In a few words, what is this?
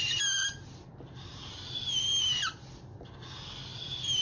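marker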